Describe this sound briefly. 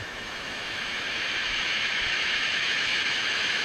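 A wave surging up a shingle beach and drawing back over the pebbles.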